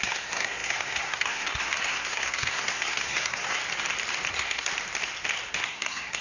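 Audience applauding, a dense patter of many hands that starts at once and dies away near the end.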